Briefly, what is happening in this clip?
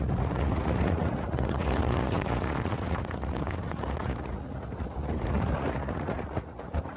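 Motorboat running across open water: a steady engine drone with heavy wind buffeting the microphone.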